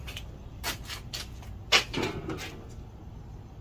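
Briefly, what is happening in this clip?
A few light clicks.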